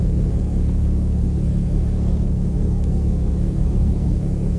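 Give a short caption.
A steady low hum made of a few unchanging low tones, from a machine running in the background, with no other events.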